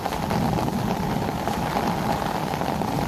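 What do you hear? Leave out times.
Heavy rain falling steadily onto a flooded lawn and standing water.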